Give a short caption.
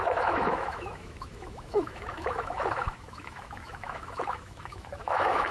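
Water splashing and sloshing in irregular bursts as a person wades through a shallow muddy pond.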